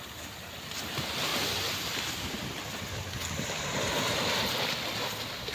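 Small waves breaking and washing up a sandy beach, the surf swelling about a second in and again near the end, with wind buffeting the microphone.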